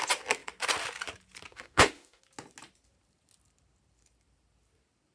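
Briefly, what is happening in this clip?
Hands squishing and working foamy slime ingredients out of a rubber balloon into a plastic bowl.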